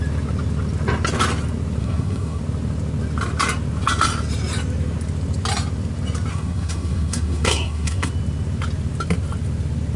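Metal camping cookware clinking and knocking as a small pot is handled and unpacked: a handful of separate knocks, the loudest about four seconds in, one about seven and a half seconds in ringing briefly, over a steady low background noise.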